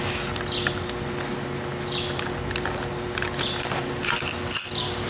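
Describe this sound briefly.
Light clicks and taps of a Phillips screwdriver working the screws of a plastic motorcycle handlebar switch housing.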